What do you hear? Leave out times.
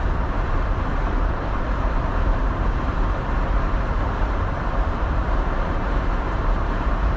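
A car cruising at freeway speed: steady tyre and road noise over a deep, low hum.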